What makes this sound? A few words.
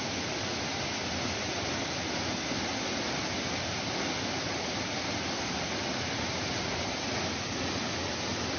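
waterfall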